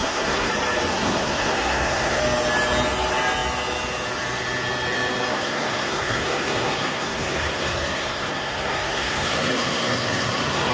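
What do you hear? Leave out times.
Angle grinder with a thin cut-off disc cutting through a steel circular saw blade: a loud, steady grinding that starts abruptly.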